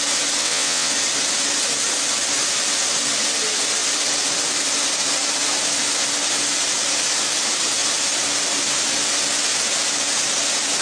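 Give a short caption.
Automatic sugar packaging machine running: a loud, steady hiss with a constant low hum.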